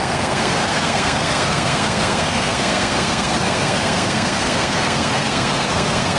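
A rocky stream rushing over stones, a steady, even rush of water.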